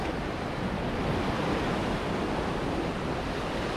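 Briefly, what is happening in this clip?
Sea waves washing and breaking against jetty rocks, a steady rushing surf, with wind rumbling on the microphone.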